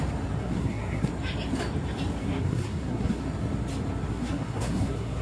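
City bus engine idling while the bus stands still, heard from inside the cabin as a steady low rumble, with a few faint, irregular clicks.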